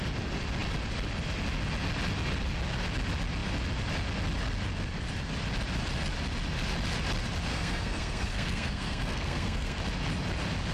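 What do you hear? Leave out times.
Empty covered hopper cars of a freight train rolling past: a loud, steady rumble of steel wheels on rail.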